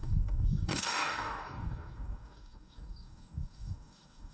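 A single .357 Magnum shot from a Rossi R92 lever-action carbine with a 16-inch barrel, about a second in, its report echoing away over the next second. Faint bird chirps follow.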